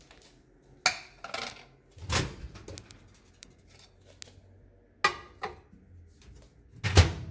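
A series of knocks and clatters from a ceramic plate and a microwave oven door being handled, ending in a loud thump near the end.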